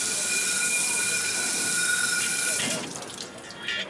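Commercial pre-rinse spray valve spraying water onto dishes in a rack: a steady hiss with a thin high whistle, shutting off about three seconds in. A couple of sharp clacks near the end.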